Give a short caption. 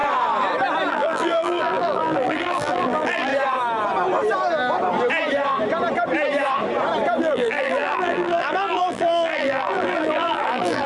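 A man speaking loudly and without pause, with other voices overlapping in the background.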